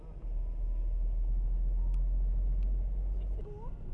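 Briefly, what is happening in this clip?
Car interior road and engine rumble while driving.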